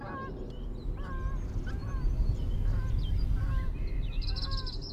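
A flock of geese honking in many short, overlapping calls over a low rumble that builds to its loudest about halfway through and then eases off.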